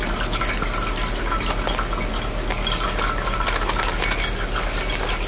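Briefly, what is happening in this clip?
Cats licking and eating treats off the floor: faint, wet smacking and clicking throughout.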